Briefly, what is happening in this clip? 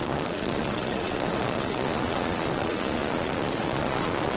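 DL2 motor draisine running steadily along the track: its engine and wheels on the rails make a loud, even, unbroken noise.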